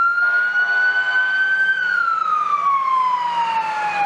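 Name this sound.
siren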